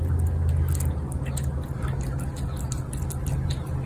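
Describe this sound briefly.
A cat chewing wet food from a plate, with many small, quick wet clicks of its teeth and tongue, over a steady low rumble.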